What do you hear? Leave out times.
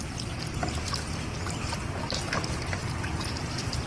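Water trickling and lapping with small splashes as a group of ducklings paddles in a shallow plastic paddling pool, over a steady low rumble.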